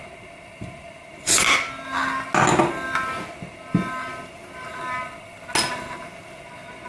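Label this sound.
metal objects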